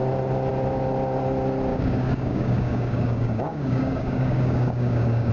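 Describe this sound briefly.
Suzuki GSX750F's inline-four engine through an open straight pipe, heard from the bike while riding.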